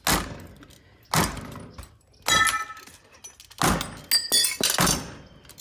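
Repeated thuds of a plush toy being slammed against a cracked window in a metal frame, about five hits a second apart. Some hits are followed by a brief glassy ringing and clinking of loose glass.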